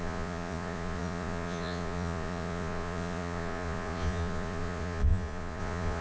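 Steady low electrical hum with background hiss from the recording microphone, and a single short low thump about four and a half seconds in.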